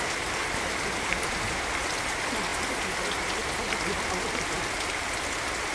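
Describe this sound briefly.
Steady recorded rain: an even hiss with scattered small drop ticks throughout.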